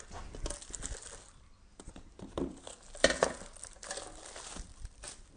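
Plastic wrapping and cardboard packing crinkling and rustling irregularly as accessories are rummaged out of an appliance box, with a few light knocks.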